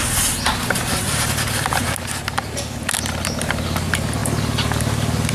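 Water splashing and dripping in a plastic tub as a baby macaque moves about in it, with scattered sharp clicks. A steady low engine hum runs underneath and grows louder near the end.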